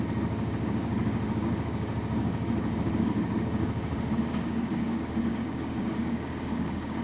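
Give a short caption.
Cummins ISC inline-six diesel engine of a 1999 NovaBus RTS transit bus running at a steady drone, heard from inside the bus.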